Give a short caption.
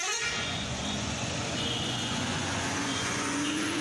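Buses and traffic running close by.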